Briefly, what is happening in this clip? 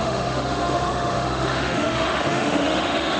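Farm tractor's diesel engine running hard under load, hauling a trolley full of soil up out of a dirt pit with a steady low drone.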